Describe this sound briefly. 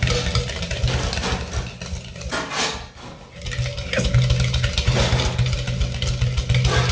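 Eggs and sugar being beaten in a mixing bowl.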